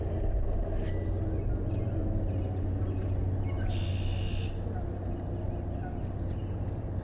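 A single high, buzzy bird call lasting under a second, about four seconds in, over a steady low outdoor rumble.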